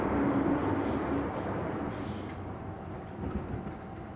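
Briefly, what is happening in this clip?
Cabin sound of a Hong Kong MTR M-Train metro car running between stations: a steady loud rumble of wheels on rail and running gear.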